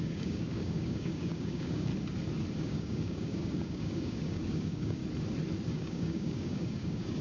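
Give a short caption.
Cabin noise inside a Boeing 777-200 airliner on the ground: a steady, even low rumble of the engines and airflow.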